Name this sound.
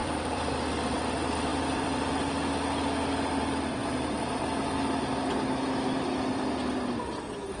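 diesel engine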